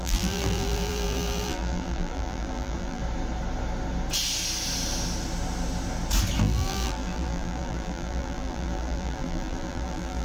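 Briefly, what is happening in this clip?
Running noise of a Long Island Rail Road M7 electric railcar heard from inside its restroom: a steady low rumble.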